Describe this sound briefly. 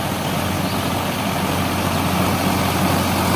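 Sonalika DI 750 tractor's diesel engine running steadily under load as it pulls a rotavator through flooded mud.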